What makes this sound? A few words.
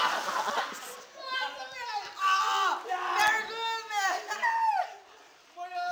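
splash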